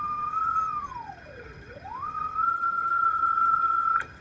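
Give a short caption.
A pure sine tone from an audio signal generator, played through the speaker of a late-1940s Airline portable tube radio by way of its repaired output transformer.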